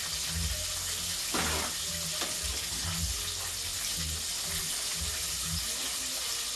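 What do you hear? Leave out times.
Chicken wings deep-frying in hot grease in a cast-iron pot, a steady sizzle throughout. Metal tongs click a few times as the wings are lifted out.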